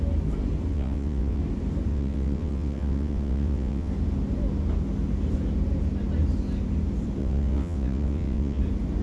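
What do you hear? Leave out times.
Inside a moving Class 144 Pacer diesel railbus: the underfloor diesel engine drones steadily over the rumble of the wheels on the track.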